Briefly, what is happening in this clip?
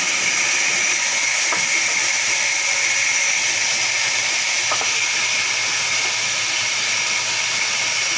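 Large vertical band saw running and ripping a log lengthwise: a steady, loud, hissing whine of the blade in the wood.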